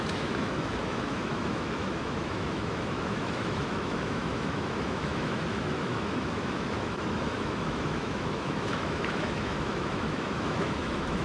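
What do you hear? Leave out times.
The Kern River rushing over and around boulders, a steady loud sound of flowing water. A few short splashes stand out.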